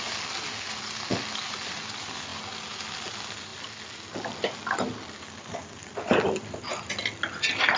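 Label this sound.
frying pan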